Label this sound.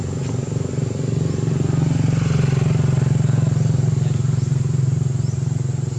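vehicle engine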